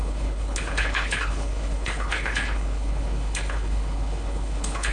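Computer keyboard keys being pressed in short groups of quick clicks: a few about a second in, a few more around two seconds in, a single one in the middle, and another group near the end. A faint steady hum runs underneath.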